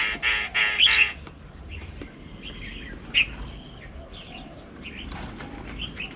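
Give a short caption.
Birds calling around a bird table.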